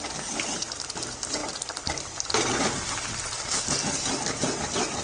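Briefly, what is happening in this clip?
Curry masala sizzling in hot oil in a pan as yogurt is stirred in with a wooden spoon, with small clicks and scrapes of the spoon throughout.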